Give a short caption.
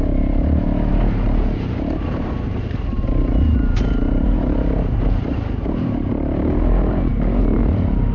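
Yamaha YZ450F four-stroke dirt bike engine revving up and down as the bike is ridden along a tight trail.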